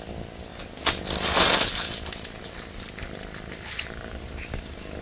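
A plastic bag crinkling in one short rustle about a second in, with a few lighter crackles after it. Under this a Persian cat purrs low and steadily.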